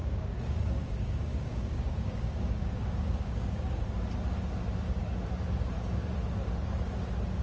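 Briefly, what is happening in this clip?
Steady, unchanging drone of a ferry's engines under a loud rushing noise of wind and churned wake water.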